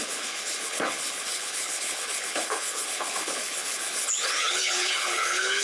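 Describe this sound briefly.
Sandpaper rubbed by hand over a rosewood stool's top and legs.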